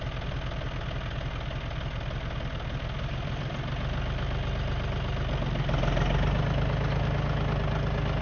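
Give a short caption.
Tractor's diesel engine running steadily as it pulls a laser land leveler across tilled soil.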